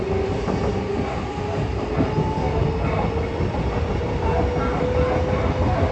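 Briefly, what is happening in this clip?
Odakyu 8000 series field-chopper-controlled electric train heard from on board while accelerating.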